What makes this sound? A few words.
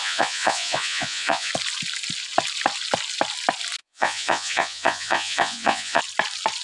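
mortar and pestle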